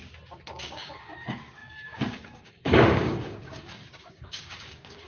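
Chickens clucking, with a sudden loud thump about two and a half seconds in that fades over about a second.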